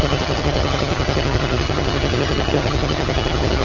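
Steady low rumble of vehicle engines from the street, with a fast even pulsing to it.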